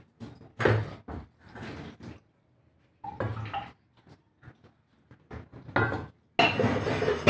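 Stainless-steel bowl and a wide steel flour tray clinking and scraping while flour is worked by hand into dough: scattered clinks and rustles, loudest in two bursts near the end, the second with a brief metallic ring.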